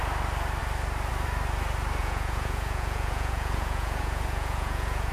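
Steady low hum and even hiss from an old film soundtrack, with no narration over it.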